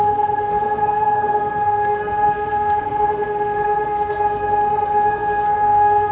köln, hohenzollernbrücke - sirens testing, all clear signal
city wide sirens test, churchbells, wind, sounds of nearby train bridge